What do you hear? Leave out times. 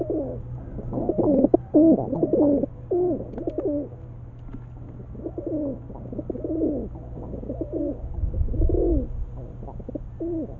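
Feral pigeons cooing: a long string of low, curving coos.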